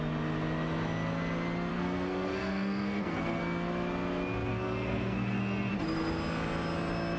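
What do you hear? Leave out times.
A 2008 Porsche 911 GT3 Cup racing car's 3.6-litre flat-six, heard from inside the cockpit at full throttle. It climbs in pitch through the gears.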